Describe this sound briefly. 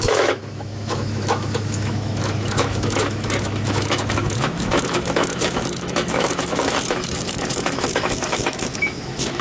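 Steel load-securement chains and grab hooks clanking and rattling against a steel-and-wood trailer deck as the chains are taken off, in many irregular metallic clinks.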